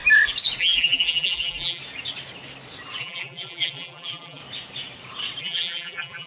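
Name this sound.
rooster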